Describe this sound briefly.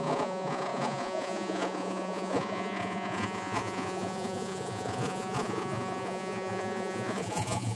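Drag-race cars' V8 engines revving hard through tyre-spinning burnouts, the engine note sliding up and down.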